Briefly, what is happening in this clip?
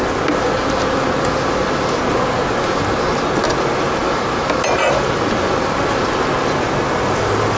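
Honeybees buzzing steadily in an opened hive box, with scattered sharp clicks and knocks of a metal hive tool prying wooden frames loose.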